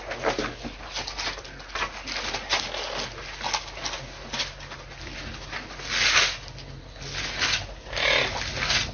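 Bible pages being leafed through close to the microphone: a run of small rustles and clicks, with two louder rustles about six and a half and eight and a half seconds in, over a faint steady low hum.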